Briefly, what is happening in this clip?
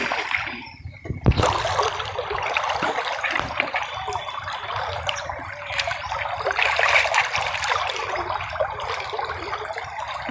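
Water trickling and sloshing.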